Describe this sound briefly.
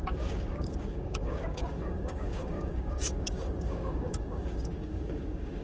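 Sharp little clicks and taps of metal pins and round disks set down on a steel leaf spring, spread irregularly over a steady low background rumble.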